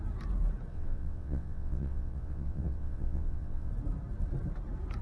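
Steady low rumble of a car driving, with engine and road noise heard from inside the cabin, and a couple of faint clicks.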